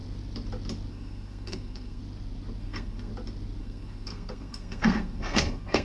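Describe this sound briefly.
Tool change on a benchtop milling machine: faint, slow, regular ticking.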